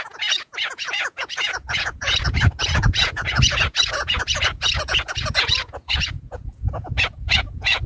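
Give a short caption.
Chukar partridges calling.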